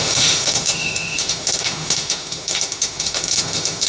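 Tempering spice seeds (phoran) crackling and popping in hot oil in a steel pot, with quick irregular pops throughout. A brief high whistle sounds about a second in.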